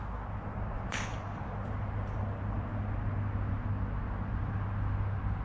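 A single sharp click about a second in, the crack of a park golf club striking a ball, with a few fainter ticks after, over a steady low rumble.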